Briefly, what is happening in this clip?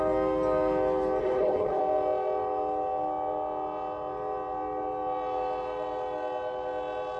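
Diesel switcher locomotive's multi-note air horn sounding long, long, short, long, the grade-crossing signal.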